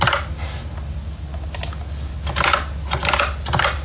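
Typing on a computer keyboard: short runs of quick keystrokes with pauses between them.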